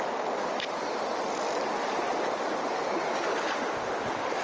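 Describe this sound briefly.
Steady rush of a shallow, fast-flowing river running over a riffle.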